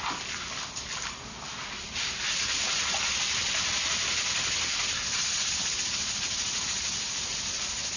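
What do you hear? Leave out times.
Fingertips scrubbing a scalp through thick shampoo lather: a soft, steady rubbing of wet, foamy hair, with a few short lulls.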